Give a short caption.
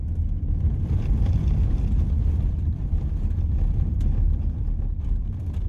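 Steady low rumble of a pickup truck driving, with engine and road noise heard from inside the cab.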